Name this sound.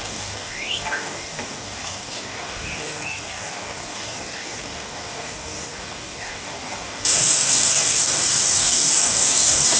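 birds and cicadas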